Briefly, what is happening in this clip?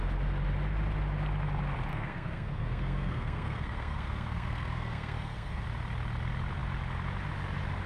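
Land Rover Discovery 1 engine running as the vehicle drives over rough off-road tracks, heard from the bonnet.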